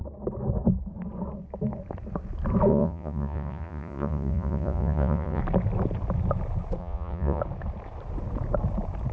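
Underwater sound through a camera held below the river's surface: a dense, muffled low rumble with bubbling and many small clicks and knocks.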